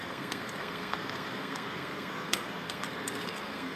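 Steady hiss with a few faint, sparse clicks, the sharpest about two and a half seconds in.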